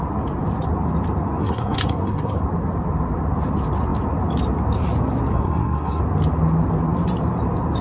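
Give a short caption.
Climbing hardware on a harness gear rack, carabiners and cams, clinking and jangling in scattered light taps over steady background noise.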